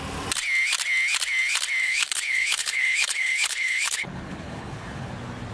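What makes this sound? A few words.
camera shutter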